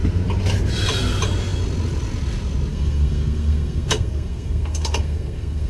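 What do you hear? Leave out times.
A few light metallic clicks and clinks from hand work on metal parts under the car.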